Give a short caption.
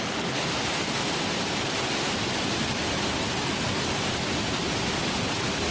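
Waterfall plunging into a shallow pool: a steady, unbroken rush of falling and splashing water.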